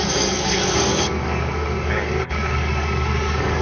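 Wood lathe spinning a burl-and-resin pen blank while a hand-held turning tool cuts it, a scraping, hissing cut over the steady hum of the lathe. The cutting noise is strongest in the first second or so.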